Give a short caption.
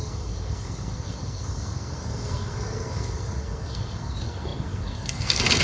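Sliding screen door being pushed open by a cat.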